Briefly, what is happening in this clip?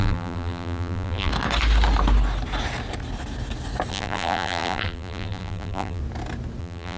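Hands unpacking paper, card and plastic packaging.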